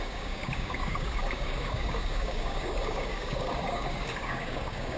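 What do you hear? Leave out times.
Muffled underwater rush of river current heard through a GoPro's waterproof dive housing.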